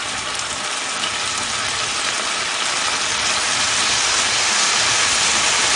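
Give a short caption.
Marinated chicken pieces sizzling in hot oil in a nonstick grill pan.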